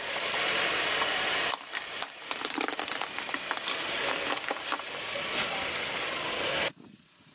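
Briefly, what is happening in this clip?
A car tyre rolling onto and crushing soft and brittle objects on asphalt in a run of short cuts, with cracking, clicks and squelching. In the later part the car's engine rumbles loudly and low as the tyre presses down.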